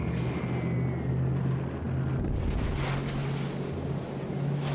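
Rushing wind and sea wash over a low steady drone, swelling twice: about three seconds in and again near the end.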